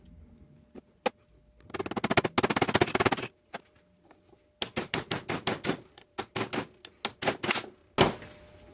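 Light metallic clicks: a quick rattle of clicks about one and a half seconds in, then a string of separate sharp taps from about four and a half to seven and a half seconds in, as a new roll pin is worked into the hole of a Dana 44 differential carrier.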